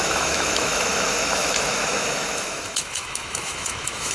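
Steady noise of wind and surf on the beach. About three seconds in, two sharp clicks come in quick succession, followed by a few fainter ones.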